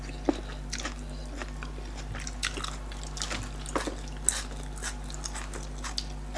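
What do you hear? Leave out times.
Close-miked mukbang eating: scattered soft clicks, smacks and wet squishes of chewing and of fingers picking through tilapia in pepper soup with fufu, over a steady low hum.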